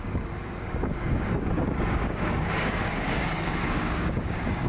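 Greater Anglia Class 755 train pulling out along the platform, with a faint whine that rises slowly as it picks up speed. Wind buffets the microphone.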